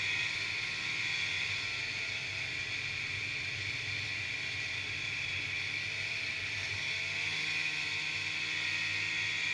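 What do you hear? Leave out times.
Snowmobile engine running at trail speed, its pitch drifting gently up and down over a steady hiss.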